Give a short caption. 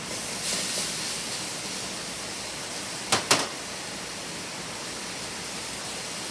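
Ground pork and vegetables sizzling in a wok over a gas flame, a steady hiss.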